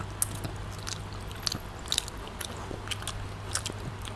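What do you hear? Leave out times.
Two children biting and chewing fried chicken close to clip-on microphones, with many small sharp crunches and clicks scattered throughout. A steady low hum runs underneath.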